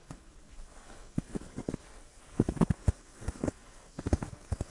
footsteps snow 0 degrees C
Footsteps on snow at 0 degrees C